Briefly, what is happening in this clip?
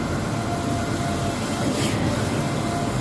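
Large-format eco-solvent printer (3.2 m Jade, four Epson i3200 heads) printing: a steady machine running noise from the carriage and media drive.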